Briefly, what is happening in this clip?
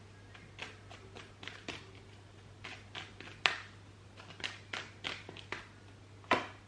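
A deck of tarot cards being shuffled by hand: an irregular run of soft card flicks and taps.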